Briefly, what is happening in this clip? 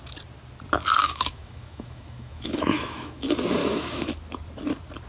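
Chewing and crunching on a mouthful of raw pepper, with small clicks of the bites. A few louder stretches of noise come in between.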